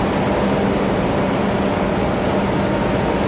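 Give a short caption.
Container ship engine room at sea in normal operation: loud, steady machinery noise from the running plant.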